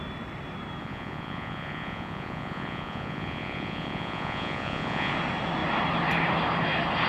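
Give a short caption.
Airbus A330-200 jet engines on final approach and landing: a steady rushing jet noise with a faint whine.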